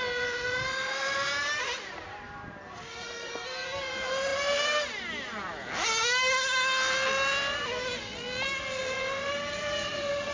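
Serpent 720 1:10 nitro touring car's small glow engine screaming at high revs as it laps, its pitch rising and falling with the throttle. The pitch sweeps down steeply as the car passes close, about two seconds in and again around five seconds, and it is loudest from about six seconds in.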